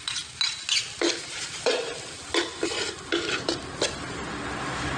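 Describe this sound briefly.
Metal spatula scraping and clattering against a stainless steel wok as egg and vegetables are stir-fried, over a steady sizzle.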